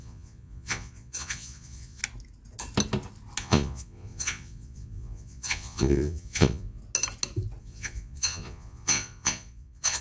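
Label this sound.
bowl and utensil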